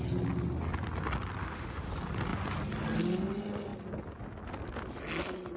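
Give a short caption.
Sports car engines running hard as the cars drift, the revs rising and falling several times, over a steady rushing noise.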